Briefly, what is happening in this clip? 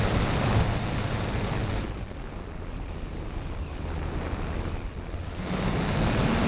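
Airflow rushing over the microphone of a camera riding on an E-flite Apprentice electric RC trainer plane in flight, with the motor and propeller humming underneath.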